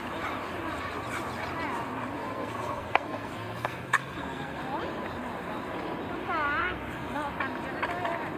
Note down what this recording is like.
In this audio you will hear the Skate Park of 15th Avenue with 4th Street, Zipaquirá municipality. You will hear the nearby transit of this place, people taking their dogs, children out for a walk playing, birds singing, the siren of an ambulance and of course young people riding their skateboards on the track.